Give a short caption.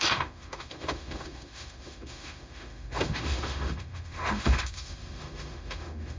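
Packaging being handled while an RC truck is unboxed: cardboard box and plastic wrap rustling and scraping, with irregular knocks.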